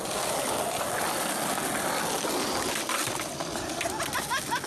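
Skateboard wheels rolling steadily over paving stones, then several sharp clacks of the board from about three seconds in, as the skater pops a frontside ollie attempt and the board hits the ground.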